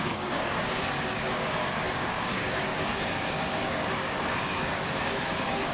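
Bone Shaker monster truck's engine held at high revs while the truck spins donuts, a steady, loud engine noise throughout.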